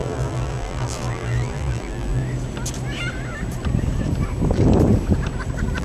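Outdoor harbourside ambience: a steady low hum under general background noise, with a few short high chirping calls in the middle and a louder low rush about four and a half seconds in.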